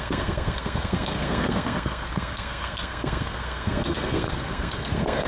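Scattered computer keyboard and mouse clicks: a handful of separate keystrokes and clicks, irregularly spaced rather than steady typing.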